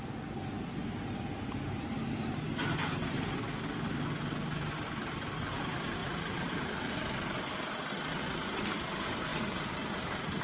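Isuzu light dump truck's diesel engine idling steadily, with a brief sharp knock about two and a half seconds in.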